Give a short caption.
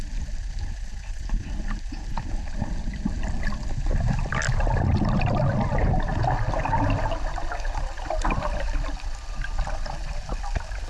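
Water sloshing and gurgling heard through an underwater camera.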